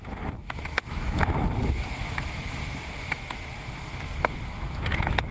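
Wind rushing over a GoPro mounted on a kite in flight, a steady low rumble broken by scattered sharp clicks.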